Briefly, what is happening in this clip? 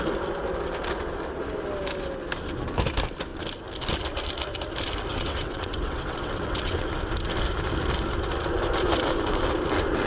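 Segway Ninebot ES4 electric scooter riding over city pavement: a steady rumble and rattle from the small wheels on the road surface.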